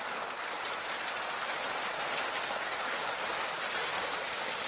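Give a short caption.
Heavy hail with rain pelting a concrete patio and a hot tub: a loud, steady clatter of countless small impacts.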